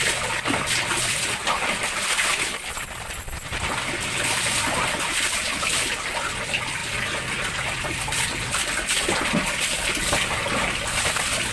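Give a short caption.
Water trickling and splashing on a tiled floor while a dog is bathed and rubbed down by hand.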